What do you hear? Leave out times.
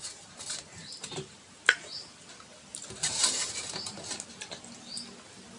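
Close-miked wet mouth sounds of finger-licking after eating with the hand: fingers sucked and licked clean.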